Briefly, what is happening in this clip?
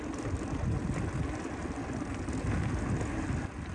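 Wind buffeting the microphone and tyres rolling over rough pavement as a bicycle coasts downhill.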